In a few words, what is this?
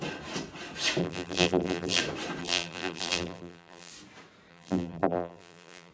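wood rasping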